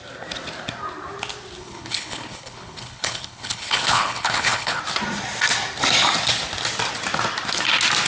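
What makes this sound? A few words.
plastic packaging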